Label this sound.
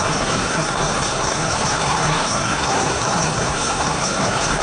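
cricket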